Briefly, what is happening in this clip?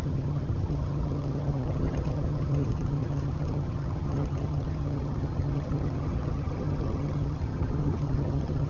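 Steady low rumble of road and engine noise inside a moving Maruti Suzuki WagonR, picked up by the dashcam in the cabin, swelling and easing a little.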